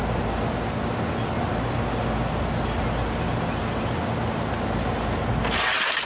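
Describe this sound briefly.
A hammer knocking apart a small printer motor.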